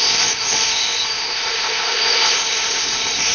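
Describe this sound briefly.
Belt grinder running with a steel damascus knife blade pressed against the abrasive belt, a grinding hiss that swells and eases over a steady motor hum.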